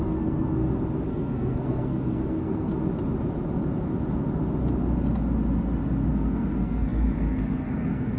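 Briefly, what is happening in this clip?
Cabin noise of a car driving on a motorway: a steady low rumble of tyres and engine, with a low engine hum that shifts in pitch now and then.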